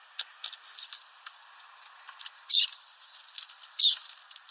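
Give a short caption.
Irregular sharp taps and clicks of tree sparrows and a great tit pecking at seed on a feeder tray, some much louder than others.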